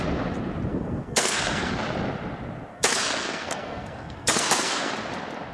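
Four shots from a Lion X6 semi-automatic 12-gauge shotgun fired in steady succession about one and a half seconds apart, each ringing out with a long fading echo. The gun cycles every round of a mix of 15–25-year-old shells, birdshot, buckshot, 2 3/4-inch and 3-inch magnum, without a jam.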